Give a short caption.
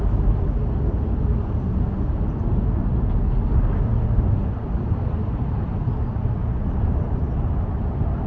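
Steady road traffic along a city avenue, heard from a moving bicycle with a constant low rumble of wind on the microphone.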